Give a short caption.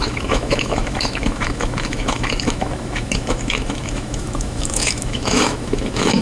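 A person chewing and biting food close to the microphone, eating curry ramen with chopsticks: steady wet chewing with many small clicks and crunchy bites.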